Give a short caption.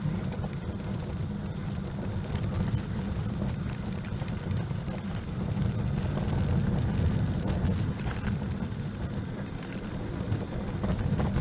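Suzuki Grand Vitara 4WD driving up a rough dirt track.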